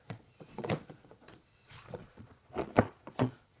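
Tesla Model Y's plastic HEPA filter cover plate knocking and tapping against the surrounding trim as it is worked loose and lifted out: a run of short knocks, the loudest about three seconds in.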